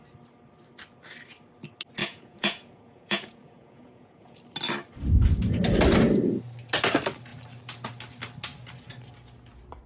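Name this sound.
dishes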